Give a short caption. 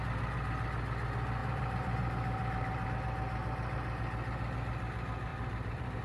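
Engine of a 1991 International 4600 dump truck idling steadily.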